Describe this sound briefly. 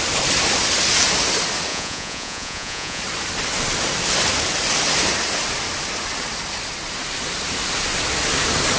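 Sea waves washing in.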